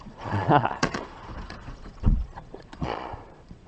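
A hooked fish thrashing and splashing at the surface beside a boat: two splashes about two and a half seconds apart, with a dull thump between them.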